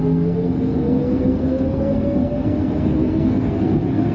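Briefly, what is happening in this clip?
Stockholm Metro C14 subway car running.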